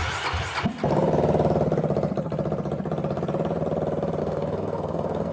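2006 Suzuki LT-R450's single-cylinder four-stroke engine cranking for about a second, then catching and running steadily at idle.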